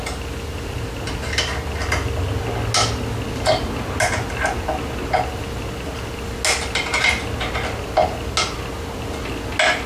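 Irregular small clicks and taps of metal parts being handled as a knob is fitted and set on the top end of a DIY CNC router's Z-axis lead screw, the sharpest one about nine and a half seconds in. A faint steady hum lies underneath.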